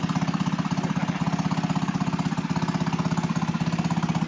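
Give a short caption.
Small engine of an electric-start minibike running steadily with a rapid, even beat, freshly started by its remote-start switch.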